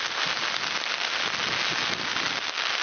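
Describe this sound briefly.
Heavy downpour: rain falling with a steady, even hiss.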